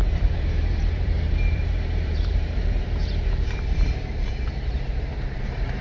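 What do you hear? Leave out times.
A car driving along a street, heard from inside the cabin: a steady low rumble of engine and tyre noise.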